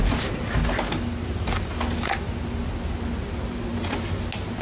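Handling noise from a handheld camera being moved around: a few soft clicks and taps, the sharpest about four and a half seconds in, over a faint steady hum.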